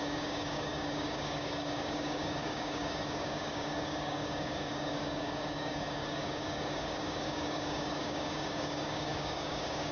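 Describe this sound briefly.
Twin motors and propellers of a radio-controlled FPV plane in cruising flight, heard through its onboard camera: a steady drone at one unchanging pitch over a rush of wind noise.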